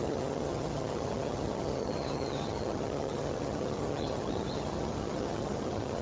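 Steady distant rumble of a long container freight train rolling along the line, mixed with faint road traffic. A small bird gives two short wavering chirps, about one and a half seconds in and again about four seconds in.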